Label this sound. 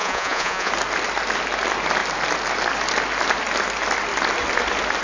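audience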